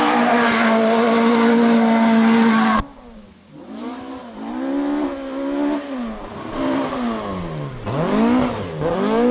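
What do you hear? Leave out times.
Four-wheel-drive rally cars driving hard on a dirt stage, one after another. Their engines rev up and fall back again and again through the gear changes.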